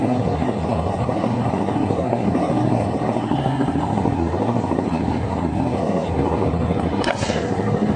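Diesel engine of an abra (wooden water taxi) running steadily at idle, a low even throb, with a single sharp click about seven seconds in.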